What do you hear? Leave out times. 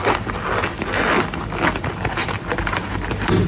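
Piping bags and slime being handled: scattered small clicks and crinkles.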